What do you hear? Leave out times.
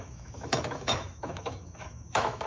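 Ratcheting wrench clicking and metal parts clinking as the nut on the stock front sway-bar end link is backed off and the link is worked off the control arm. The clicks and knocks come unevenly.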